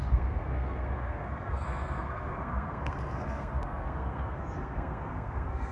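Steady outdoor ambient noise with a low, fluctuating rumble of wind buffeting the microphone. Faint high chirps come about one and a half seconds in and again near the end.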